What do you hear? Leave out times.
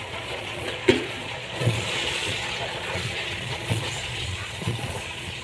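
Spatula stirring chopped spinach into a pot of hot kadhi.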